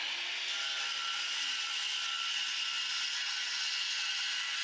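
Cordless compact circular saw cutting through 2-inch PVC pipe: a loud, steady, high-pitched whine with a rasping cut, spinning up as it starts.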